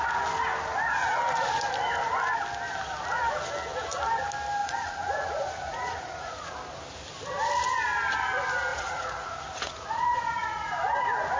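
A chorus of many wild animals calling at once, with overlapping rising-and-falling wailing cries. The chorus thins out around the middle and swells again about eight seconds in.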